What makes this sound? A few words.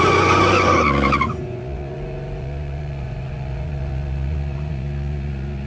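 go-kart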